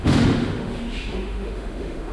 cologne, maybachstrasse, freie tankstelle, beladungen
nachmittags beim beladen eines lkw im halligen innenbau einer freien tankstelle, ein parkendes fahrzeug, männerkonversationen
soundmap nrw: social ambiences/ listen to the people - in & outdoor nearfield recordings
28 August 2008, ~09:00